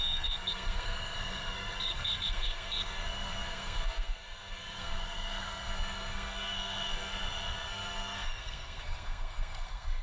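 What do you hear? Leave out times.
Polini-tuned Piaggio Ciao moped's single-cylinder two-stroke engine under riding load.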